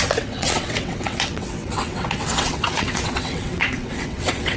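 A partly folded sheet of A4 paper rustling and crackling as hands fold and pull at it: many small, irregular crackles, faint throughout.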